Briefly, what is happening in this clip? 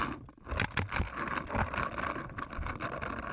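Paintball marker firing close to the microphone: single shots and several fast strings of shots. Between them, loud scraping and rustling of the player moving and crouching.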